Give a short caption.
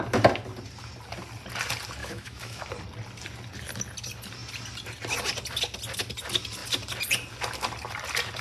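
Green rubber-gloved hands scrubbing a clear tumbler with a sponge in a sudsy stainless-steel sink: irregular rubbing of sponge and glove on the tumbler with sloshing of soapy water.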